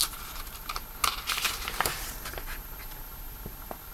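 Paper rustling and crackling as a comic book is handled and opened out to its inside pages, in a few short bursts.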